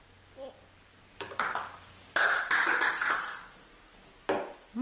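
Plastic baby bottle and its cap knocking and tapping on a wooden tabletop several times, with handling noise between the knocks. A toddler gives a short vocal sound near the end.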